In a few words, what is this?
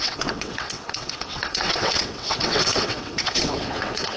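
calculator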